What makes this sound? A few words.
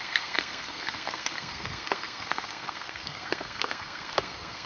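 frying meat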